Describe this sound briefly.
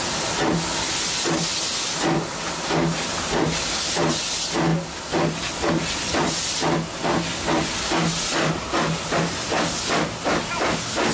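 ÖBB class 298 narrow-gauge steam locomotive getting under way.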